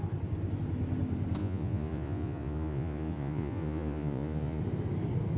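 Engines of a group of big motorcycles idling together: a low, steady rumble, with a single short click about one and a half seconds in.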